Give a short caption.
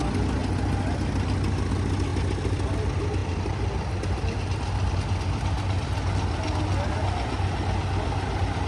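Vintage farm tractor engines running steadily, a constant low drone with no change in speed.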